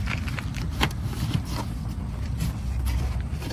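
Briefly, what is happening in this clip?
Camping gear being handled and shifted in a car's cargo area: rustling of nylon bags and a sleeping bag with a few light knocks and clicks, over a steady low rumble.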